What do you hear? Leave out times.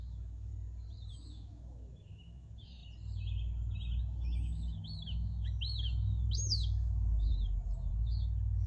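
Several songbirds chirping and trilling in short, repeated phrases.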